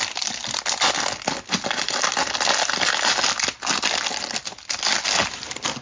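Plastic wrapper of a pack of 2021 Mosaic football cards crinkling and tearing as it is ripped open and peeled off the cards, stopping about five and a half seconds in.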